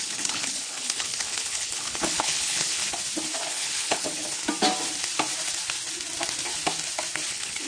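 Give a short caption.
Sliced shallots and garlic sizzling in hot oil in a non-stick frying pan, with a wooden spatula clicking and scraping as they are stirred.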